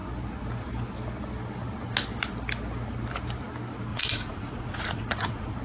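Plastic screw cap on a paper drink carton being twisted open: a few sharp clicks, then the loudest crackle a little past the middle, and a few lighter clicks after.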